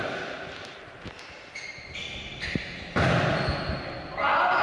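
Volleyball thuds as the ball is hit and bounces on a hard indoor court, with players' voices in a large hall, the sound getting louder and busier about three seconds in.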